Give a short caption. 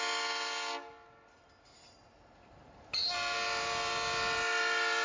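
Diesel locomotive horn on a Norfolk Southern EMD GP38-2 sounds two long blasts.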